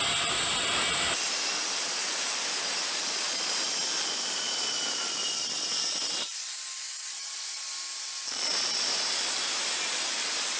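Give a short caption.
Angle grinder with an abrasive disc cutting into a steel rectangular tube held in a vise: a steady, loud grinding rasp over the motor's whine, broken into several stretches by edits.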